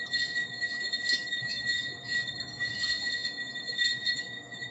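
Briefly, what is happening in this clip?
Ice cubes clinking against a drinking glass as a straw stirs them, the glass ringing with a steady, high chime under rapid little clicks.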